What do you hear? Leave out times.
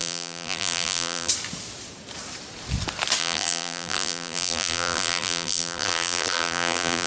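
Airsoft guns firing, sharp pops at irregular intervals.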